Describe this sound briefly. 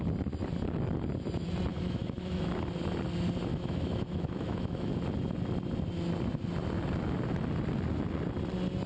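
DJI Phantom quadcopter's four electric motors and propellers buzzing steadily in flight, heard from the camera mounted on the drone itself; the pitch wavers slightly as it manoeuvres.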